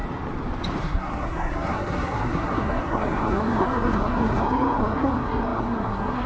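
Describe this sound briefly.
City street traffic: motor vehicles passing with a steady rumble of engines and tyres.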